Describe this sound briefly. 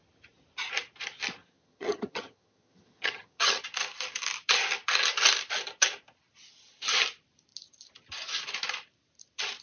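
Plastic LEGO bricks clattering and clicking as hands rummage through a loose pile and fit pieces onto plates, in irregular bursts of rattling with short pauses between, sped up to 1.5× speed.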